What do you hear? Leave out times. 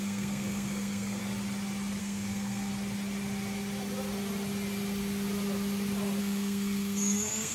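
Doosan NHP5000 horizontal machining center spindle spinning up and running free with a steady whine.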